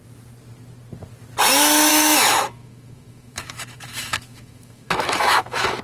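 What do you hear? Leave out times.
Optical disc drive taking in and spinning a disc. A few sharp mechanism clicks come first.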